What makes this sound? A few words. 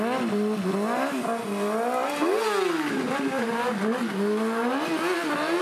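motorcycle engine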